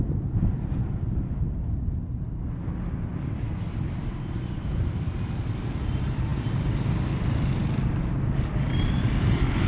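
Riding a motorcycle through slow city traffic: a steady low rumble of the bike and the vehicles around it.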